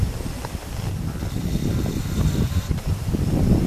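Muffled hoofbeats of a horse loping on arena sand, under a low, uneven rumble of wind on the microphone.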